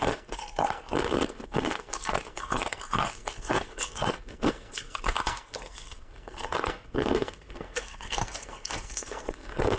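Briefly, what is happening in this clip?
Hard clear ice being bitten and chewed close to a lapel microphone: a dense run of sharp, irregular crunches and cracks.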